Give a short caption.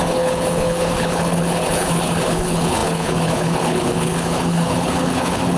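Diesel multiple-unit trains at a station.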